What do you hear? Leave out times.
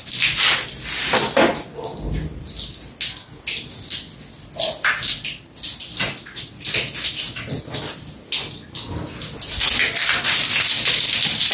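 Water from a garden hose.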